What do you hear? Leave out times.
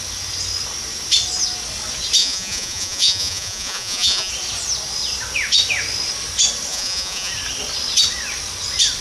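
Small birds calling.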